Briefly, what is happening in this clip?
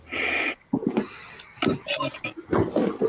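A person's faint, stifled laughter.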